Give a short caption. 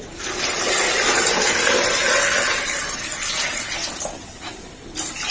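Water being poured from a small plastic tub into a plastic bucket packed with lemons for preserving.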